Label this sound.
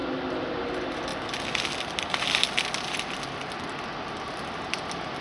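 vehicle horn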